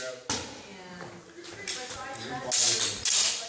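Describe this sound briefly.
Steel training swords and daggers clashing in a sparring bout: sharp, irregular metallic clacks with a brief ring, sometimes two or three in quick succession, scattered throughout.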